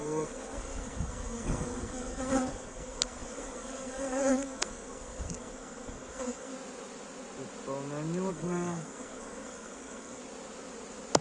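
Honeybees buzzing around an open hive, a steady hum with single bees flying close past and their buzz rising and falling in pitch. A few sharp clicks come from the wooden frames being handled with a hive tool.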